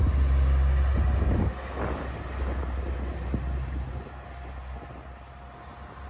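Diesel semi truck pulling a trailer away, its engine running with a loud, deep rumble that drops off abruptly just under two seconds in, followed by a short hiss, then fading as the truck moves off.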